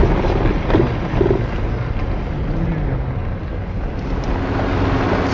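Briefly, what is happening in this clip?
Jeep Wrangler driving on a dirt track into a strong headwind: steady tyre and wind noise with engine drone.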